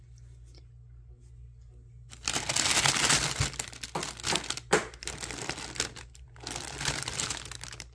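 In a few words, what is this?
plastic bag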